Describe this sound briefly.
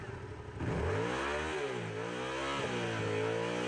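Yamaha MT-07's parallel-twin engine idling through the stock exhaust.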